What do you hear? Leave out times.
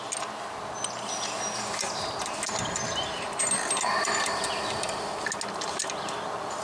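Scattered small metallic clicks and ticks of pliers working on a steel brake line and its fitting.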